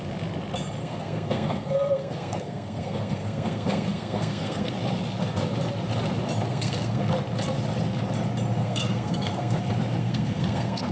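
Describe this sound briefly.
Victorian Railways electric tram No. 41 running past on rails.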